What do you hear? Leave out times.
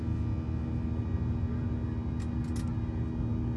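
Boeing 737 cabin noise in the climb after takeoff.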